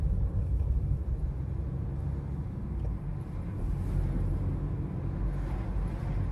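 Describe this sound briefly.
Car driving at town speed, heard from inside the cabin: a steady low rumble of engine and tyres on the road.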